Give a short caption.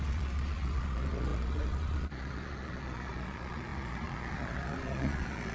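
Model freight train running along the layout track.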